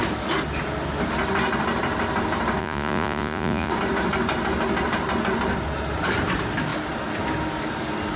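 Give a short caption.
Sumitomo S265 crawler excavator's diesel engine running under load while the machine slews and travels, with its steel tracks clanking and rattling and the hydraulics working.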